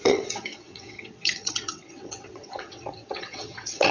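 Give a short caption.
Metal fork clinking and scraping against a ceramic bowl in irregular sharp clicks, with close-up chewing of fried potatoes and eggs between them.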